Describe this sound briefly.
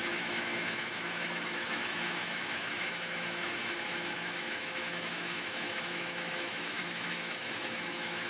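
CNC waterjet cutting head cutting a steel plate: a loud, steady hiss of the high-pressure jet, with a low hum pulsing evenly underneath.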